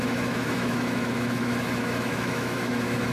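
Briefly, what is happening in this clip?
CatGenie self-washing cat box running its cleaning cycle: a steady motor hum as the bowl turns and the comb-shaped scoop arm works through the granules.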